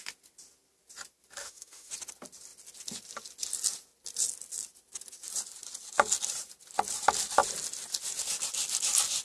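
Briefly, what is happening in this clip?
Fillet knife being worked between a walleye fillet's skin and flesh, scraping on a wooden cutting board, with scattered light clicks and taps of the blade.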